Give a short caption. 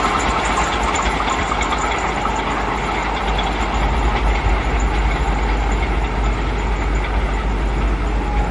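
Passenger express train running away along the track.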